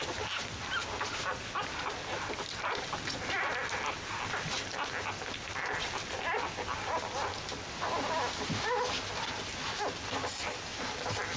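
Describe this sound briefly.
Week-old Pembroke Welsh Corgi puppies nursing.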